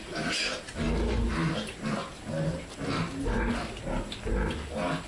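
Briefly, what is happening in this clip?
A litter of young piglets grunting as they crowd in to be fed.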